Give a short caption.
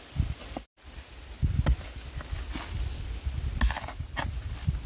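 Repeated chopping strikes with a hand tool.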